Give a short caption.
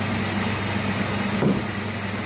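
Large floor-standing bandsaw running with a steady low motor hum while its blade cuts through a log block.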